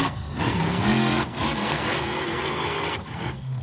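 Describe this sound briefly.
Monster truck engine revving up and down over and over, its pitch rising and falling.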